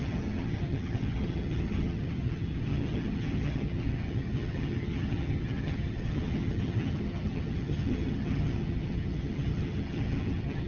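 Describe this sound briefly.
Open freight wagons of a long train rolling past close by, a steady loud rumble of steel wheels on the rails.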